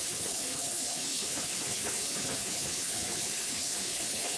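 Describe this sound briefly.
Steam locomotive blowing off steam.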